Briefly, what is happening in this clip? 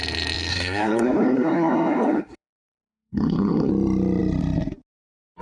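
Moose calling.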